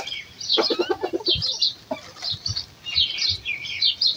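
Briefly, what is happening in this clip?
Small birds chirping steadily and faintly, a dense run of short high chirps.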